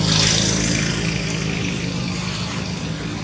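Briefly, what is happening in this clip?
Droning engine of a passing aircraft.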